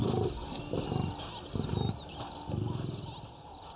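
Lions roaring: a run of low, pulsing grunt calls, one every second or less, trailing off near the end, with faint high bird chirps above.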